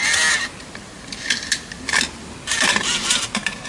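Sony TCD-D3 DAT Walkman's tape mechanism ejecting a cassette whose tape has broken: a brief motor whir at the start, then a run of small plastic and metal clicks as the cassette holder opens and lifts out.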